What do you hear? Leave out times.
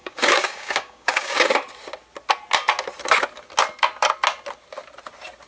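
Hard plastic parts of a Nerf Recon CS-6 blaster being handled and taken apart: irregular clicks, knocks and rattles of the shell and plunger parts.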